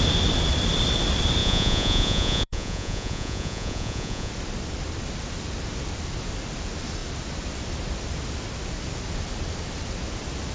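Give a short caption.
Loud steady hiss from a trail camera's microphone.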